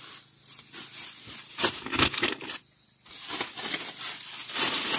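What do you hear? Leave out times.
Irregular rustling and tearing sounds in uneven bursts with short pauses, over a steady high insect drone.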